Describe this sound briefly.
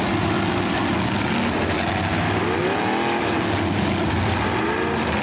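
Engines of full-size demolition derby cars running loudly under load, revving up now and then.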